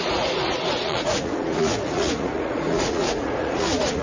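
NASCAR Cup stock cars' V8 engines at racing speed, car after car passing with their engine notes sliding down in pitch as each goes by. About a second in, the sound turns closer and sharper, with one loud pass after another.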